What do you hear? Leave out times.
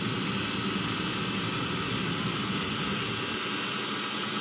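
A 2016 Mercedes Sprinter's diesel-fired auxiliary block heater running with a steady, loud, jet-like whoosh.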